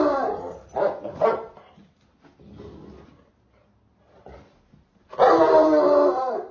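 A dog barking in drawn-out calls: a long one at the start, two short ones right after, and another long call about five and a half seconds in.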